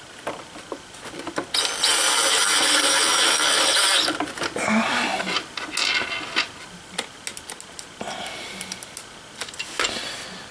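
Ryobi cordless drill running steadily for about two seconds as it drives a screw into the wooden box, ending in a sharp crack, followed by light clicks and handling rattles.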